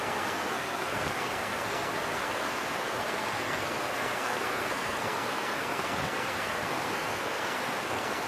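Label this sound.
river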